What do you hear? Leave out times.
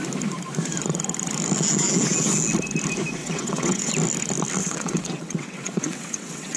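A small hooked trout splashing at the surface close to the bank, mixed with the handling of a spinning reel right at the microphone: many small clicks, taps and rubbing sounds.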